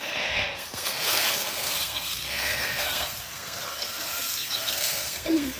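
Rustling and crunching of an armful of dry loose hay being carried, with footsteps on hay-covered ground.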